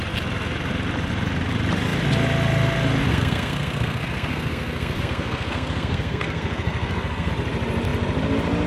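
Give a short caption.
Motorcycle engine running at low speed.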